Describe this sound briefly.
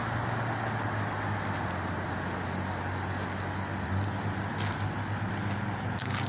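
A vehicle engine running with a steady low hum, over a steady outdoor noise.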